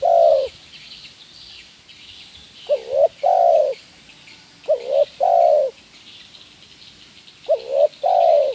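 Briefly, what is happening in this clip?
Spotted dove cooing.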